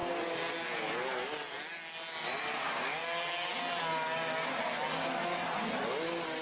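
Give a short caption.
Several small racing underbone motorcycles at high revs, their engines buzzing and overlapping, the pitch climbing and dropping again and again as they accelerate, shift and brake through the corners.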